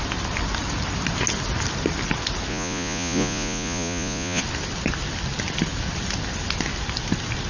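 Rain falling on wet leaves: a steady soft hiss with scattered louder single drops, one or two a second.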